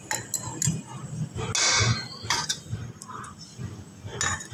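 Ice cubes clinking against glass tumblers as they are put in: a few sharp clinks, one louder with a short rattle about two seconds in.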